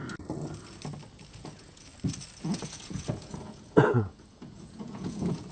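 Water splashing and rattling as a small walleye thrashes at the surface beside the canoe while it is being landed by hand, with a sharp louder splash about three and a half seconds in.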